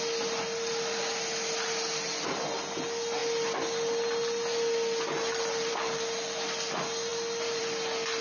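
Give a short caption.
Henry vacuum cleaner running with a steady whine over a hiss, with a few scattered knocks as the hose and wand are handled.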